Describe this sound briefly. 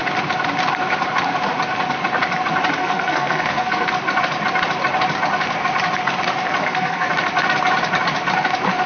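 A 7¼-inch gauge miniature steam locomotive on the move: steam hissing, with a rapid stream of clicks and a steady ringing tone throughout.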